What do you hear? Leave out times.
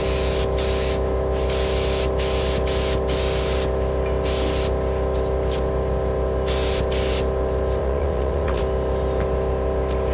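Air compressor running with a steady hum. Over it, an air spray gun hisses on and off, in quick short spurts and longer blasts, spraying black acrylic enamel onto steel wheels.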